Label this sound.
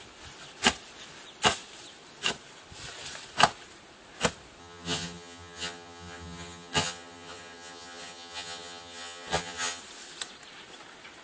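chopping tool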